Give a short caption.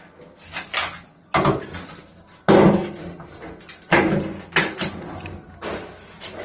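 Irregular knocks, clatters and scrapes of a lobster and tools against a stainless steel sink, with some splashing water, as the lobster is cleaned.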